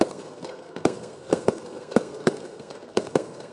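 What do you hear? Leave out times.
A Lesli 'Black Caiman' 82-shot compound firework cake firing continuously.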